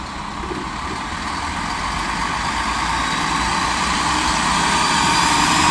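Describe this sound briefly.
Yellow two-car diesel railcar running past a station platform.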